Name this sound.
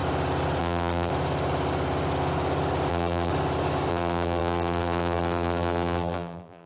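sewing machine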